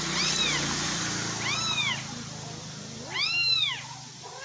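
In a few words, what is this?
kitten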